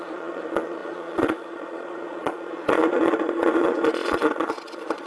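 Westinghouse RA/DA regenerative radio receiver playing with a steady hum and sharp static clicks. The signal swells up about two seconds in and fades out again near the end as the tickler control is turned. The reception cuts in and out, which the owner blames on a loose connection he cannot find, possibly at the detector tube's pin connections.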